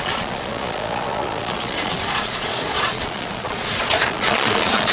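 Handling noise: a few short scraping rustles starting about four seconds in, the loudest just before the end, against a faint room background.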